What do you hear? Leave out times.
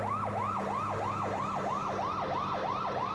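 Fire engine siren sounding a loud, fast yelp.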